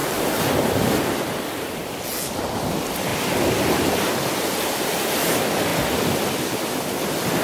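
Ocean surf: waves rushing and washing in, swelling and easing about three times.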